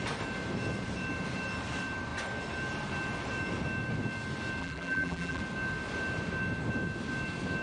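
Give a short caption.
Freight train of tank cars rolling past: steady rumble and steel-wheel noise from the cars. Over it a grade-crossing bell rings, heard as steady high tones that carry on after the last car has gone by.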